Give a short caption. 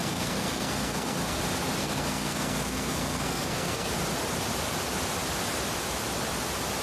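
Loud, steady rush of churning water pouring out of a water slide's tunnel into its runout pool.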